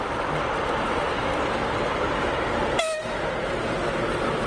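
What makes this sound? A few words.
passenger train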